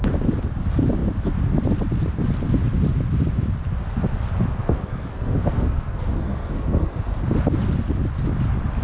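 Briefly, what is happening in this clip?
Strong wind buffeting the microphone.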